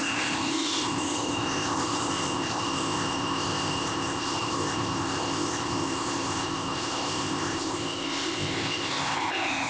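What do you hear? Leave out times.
Vacuum cleaner driving a thin hose with a small brush nozzle, used to brush-vacuum mould off a fragile paper document through a mesh screen. It switches on with a click or two.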